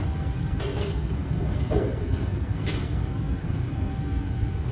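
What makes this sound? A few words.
wok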